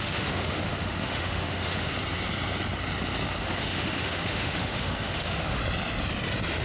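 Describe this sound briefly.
Ground fountain fireworks spraying sparks.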